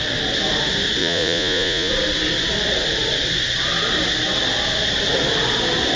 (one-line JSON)
{"title": "Angkor Vat", "date": "2006-03-27 15:20:00", "description": "Crickets around the temple.", "latitude": "13.41", "longitude": "103.87", "altitude": "40", "timezone": "Asia/Phnom_Penh"}